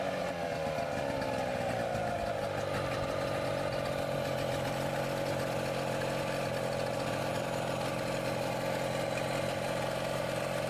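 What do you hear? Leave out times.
Nissan 8 hp two-stroke outboard motor, running with its cowling off.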